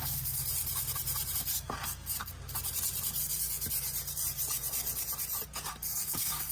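Stiff brush scrubbing a rusty steel disc-brake part over a parts-washer tub: quick, repeated back-and-forth scratching strokes. A steady low hum runs underneath.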